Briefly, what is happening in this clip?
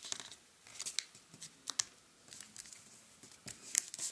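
Origami paper crinkling and rustling in short, irregular bursts as fingers squash-fold a flap and crease it flat.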